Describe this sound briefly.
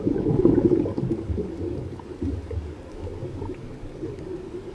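Scuba diver's regulator breathing recorded underwater.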